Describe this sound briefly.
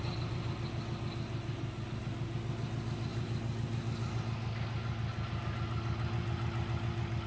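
2004 Subaru Impreza 2.0 L turbocharged flat-four engine idling steadily, heard with the hood open.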